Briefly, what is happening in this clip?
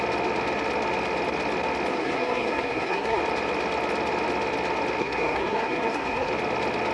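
An 8 mm film projector running, its motor and film mechanism making a steady mechanical whirr with a constant hum.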